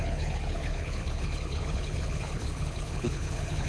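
A car engine idling, a low steady sound with no change in speed.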